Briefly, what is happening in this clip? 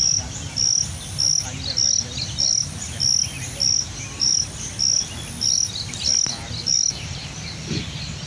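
An insect, cricket-like, chirping.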